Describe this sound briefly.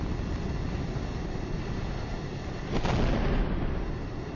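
Space Shuttle ascent noise picked up by an onboard camera: a steady deep rumble from the solid rocket boosters.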